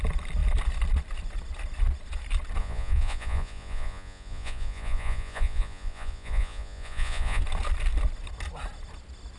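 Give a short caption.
Mountain bike ridden slowly over loose scree and rock steps: irregular deep thumps and rumble from the bike and camera jolting, with sharp knocks and rattles of tyres and frame striking rock and gravel.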